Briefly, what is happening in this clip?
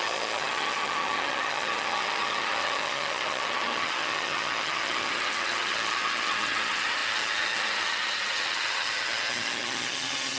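Turbocharged SR20DET 2.0-litre four-cylinder in a 1996 Nissan 200SX running under load on a chassis dyno.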